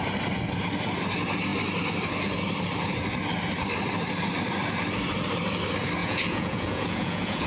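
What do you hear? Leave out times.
Rice harvester's engine running steadily: a constant, unbroken machine drone.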